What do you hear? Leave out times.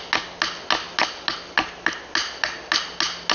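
A large knife chopping into a wooden plank, carving down the jaw of a pair of wooden pliers.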